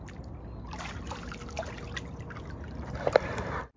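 Swimming-pool water trickling and lapping as a person wades and moves in it, with small drips and splashes and one short louder sound about three seconds in.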